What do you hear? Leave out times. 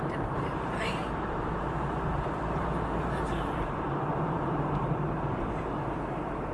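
Steady road noise inside a moving car's cabin: tyres on asphalt and the engine's low hum at road speed.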